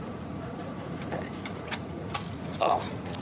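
A 500-yen coin dropped onto the pavement: a sharp metallic clink about two seconds in, followed by a brief high ringing.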